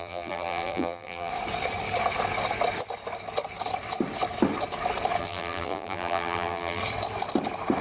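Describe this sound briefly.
Rocket Giotto Evoluzione V2 espresso machine's steam wand hissing steadily with its tip in milk in a stainless steel frothing pitcher, frothing and heating the milk for a latte.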